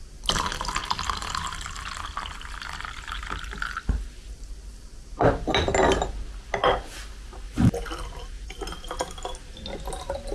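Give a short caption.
Ceramic and glass vessels knocking and clinking as they are handled on a wooden table.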